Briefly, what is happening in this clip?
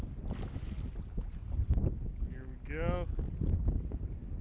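Wind buffeting the microphone over choppy water on a kayak.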